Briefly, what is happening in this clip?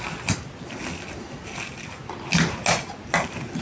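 Metal potato masher working boiled potatoes in a glass dish: a few faint, scattered clicks and knocks as it presses down and touches the dish, with near silence between them.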